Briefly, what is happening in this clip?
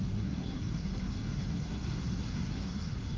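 Diesel locomotive's engine making a steady low rumble as it approaches.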